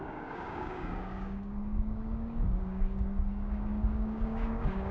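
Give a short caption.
Porsche 911 GT3 RS's naturally aspirated flat-six engine revving hard, its pitch climbing and dropping again and again through gear changes.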